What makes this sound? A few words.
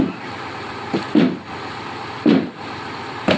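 hammer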